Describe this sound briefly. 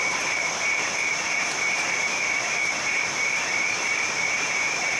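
Tropical forest ambience: a steady high insect buzz.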